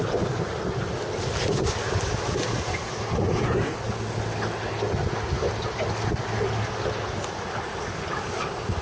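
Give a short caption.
Wind buffeting the microphone over open, choppy water.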